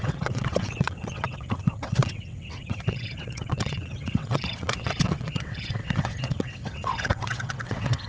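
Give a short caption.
Irregular small clicks, taps and knocks of hands working on a plastic breaker enclosure and its wiring.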